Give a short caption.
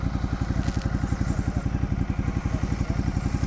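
Motorcycle engine running with its pitch slowly rising.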